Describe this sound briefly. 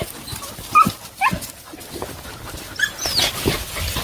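Hunting dogs whining and whimpering in short high cries.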